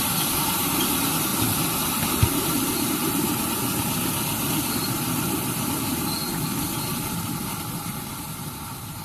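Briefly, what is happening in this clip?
Ride-on miniature park railway train running along its narrow-gauge track: a steady rumble of wheels on rail with a faint whine and an occasional squeal.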